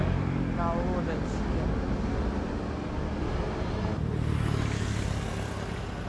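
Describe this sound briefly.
People talking over the steady low hum of a running motor engine.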